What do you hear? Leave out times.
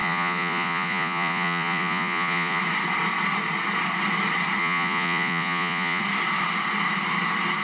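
De Havilland Twin Otter's turboprop engines running steadily on the ground: a steady high whine over a broad rush, heard through a TV speaker.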